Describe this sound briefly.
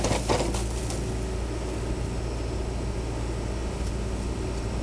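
John Deere backhoe loader's diesel engine running steadily.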